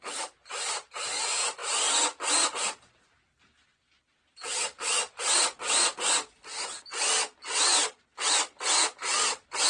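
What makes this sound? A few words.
cordless drill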